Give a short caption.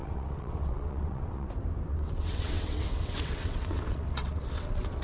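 A steady low rumble runs throughout.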